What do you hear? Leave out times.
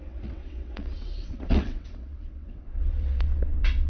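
Small clicks and knocks of plastic laptop-case parts being handled as a hot-glued power button piece is pressed into place.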